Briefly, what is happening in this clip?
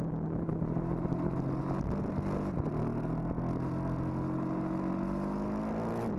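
KTM 1290 Super Duke R's big V-twin engine under load on track, heard from the bike with wind rush.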